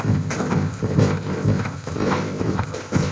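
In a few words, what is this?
thumping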